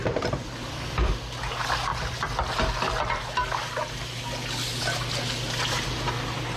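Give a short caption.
Dishwashing in a stainless steel sink: tap water running in stretches, with glass dishes clinking and knocking as they are scrubbed and rinsed. A steady low hum runs underneath.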